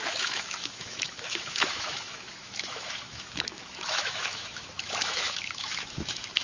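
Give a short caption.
A person jumping into a pool.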